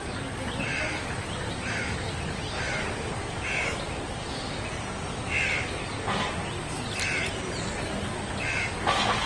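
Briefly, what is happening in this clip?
Crows cawing repeatedly at irregular intervals over a steady outdoor background hiss.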